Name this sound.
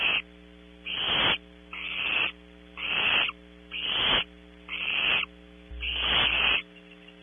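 barn owl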